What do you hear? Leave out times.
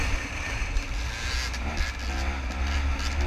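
Two-stroke dirt bike engine (KTM 300) revving in uneven surges, its pitch wavering up and down.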